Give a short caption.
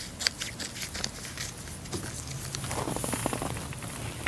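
Scissors snipping through a plastic anti-corrosion bag in a series of short, faint cuts.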